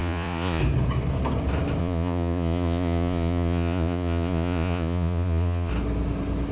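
Heavy diesel engine running steadily with a low hum, and a single clunk about half a second in.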